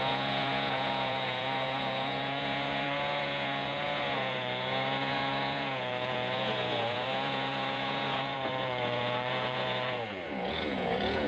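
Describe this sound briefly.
Two-stroke chainsaw running steadily as it cuts through wooden deck planks.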